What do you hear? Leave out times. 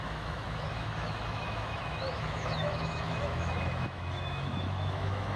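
Diesel-hauled passenger train pulling away from a station.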